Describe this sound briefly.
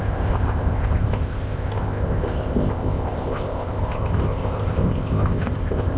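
Jet ski out on the water: a steady rush of wind buffeting the microphone over water noise and the craft's engine.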